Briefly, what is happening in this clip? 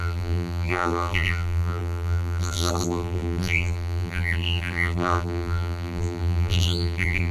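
Several birds chirping and singing, many short calls overlapping, with a few louder calls spread through, over a low rumble.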